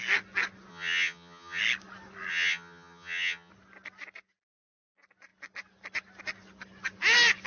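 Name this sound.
duck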